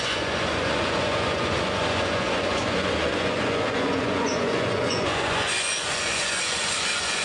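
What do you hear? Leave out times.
Table saw running with its blade cutting through a wooden drum shell as the shell is rolled around on a roller jig, cutting a ring off it. It is one continuous loud cut whose tone shifts a few times as the shell turns.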